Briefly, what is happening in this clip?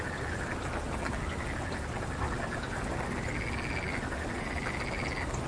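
Frogs calling.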